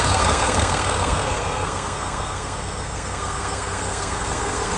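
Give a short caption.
Komatsu PC600LC-8 excavator's six-cylinder turbodiesel engine idling steadily.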